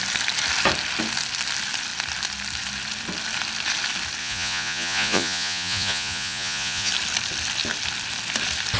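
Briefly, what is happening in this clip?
Meat sizzling on a hot grill: a steady frying hiss with scattered pops of spitting fat.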